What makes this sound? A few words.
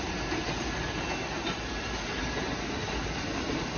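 subway train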